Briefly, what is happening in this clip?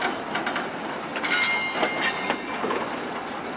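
Freight wagons rolling slowly over yard track, with repeated clanks and high-pitched wheel squeals.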